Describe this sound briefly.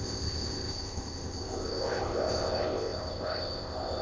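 A passenger train.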